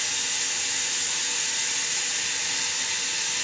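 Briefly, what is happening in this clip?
Railcar toilet flushing.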